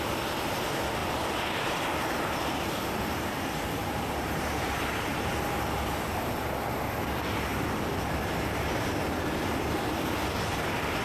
MSP Airport Terminal 1 Ramp - Minneapolis/St Paul International Airport Runway 30L Operations
Landings and takeoffs from Runway 30L at Minneapolis/St Paul International Airport recorded from the top of Terminal 1 Parking ramp. The sounds of the airport ramp and the passenger vehicle traffic exiting the terminal can also be heard.
Minnesota, United States, February 2022